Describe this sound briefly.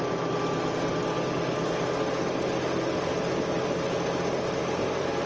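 Vehicle engine running steadily, its pitch drifting slowly up and down.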